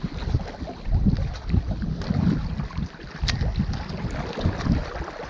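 Wind buffeting the microphone in uneven gusts, with a single sharp click a little under three and a half seconds in.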